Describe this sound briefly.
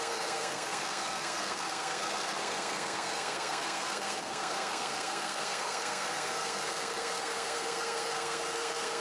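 Tractor engine running steadily while it drives a rear-mounted Kobashi Gaia levee-plastering machine, whose rotor and disc are packing and smoothing mud into a paddy levee. A steady, even hum with a few held tones.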